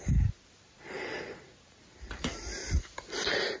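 Soft breathing with a few light knocks and clicks as a plastic hubcap is handled and turned over.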